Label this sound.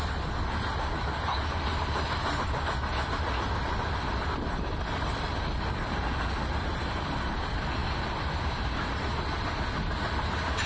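freight train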